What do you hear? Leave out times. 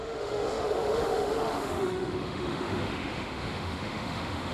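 Trenitalia high-speed train passing at speed.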